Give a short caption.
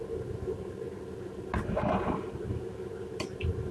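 Metal cutlery clinking and scraping on a plate while eating.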